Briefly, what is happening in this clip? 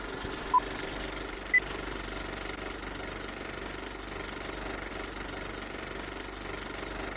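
Steady clatter of a film projector running.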